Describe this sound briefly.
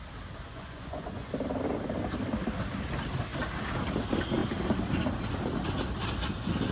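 Nickel Plate 765, a 2-8-4 Berkshire steam locomotive, passes close by pulling its train.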